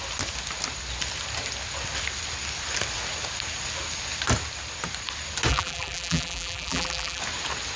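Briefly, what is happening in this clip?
Chopping blows from a hand-swung blade striking felled branches and wood.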